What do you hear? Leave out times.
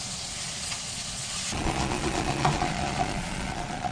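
Cooking sounds in several short cuts.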